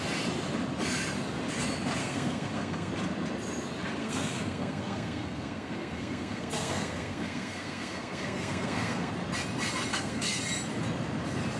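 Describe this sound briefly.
Double-stack intermodal well cars of a freight train rolling past at close range: a steady wheel-and-rail rumble with irregular clanks and clicks, and brief high wheel squeals now and then.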